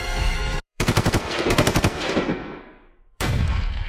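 Film-trailer soundtrack: a rising swell cuts to a moment of silence, then a rapid burst of gunshots rings away over a couple of seconds. Near the end a second loud hit starts and rings on.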